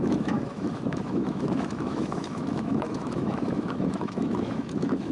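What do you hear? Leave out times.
Wind buffeting the microphone of a chest-mounted action camera on the move: an uneven low rumble with scattered light clicks and rattles throughout.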